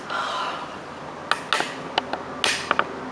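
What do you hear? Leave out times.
A person sniffling and breathing hard with a runny nose and a mouth burning from very hot chili, with scattered sharp clicks throughout, the loudest sounds here.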